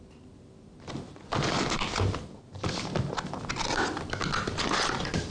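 Crinkling and tearing of packaging as a Marvel Annual trading-card box is opened and its foil packs pulled out. It starts about a second in as irregular rustling with sharp crackles, with a brief pause near the middle.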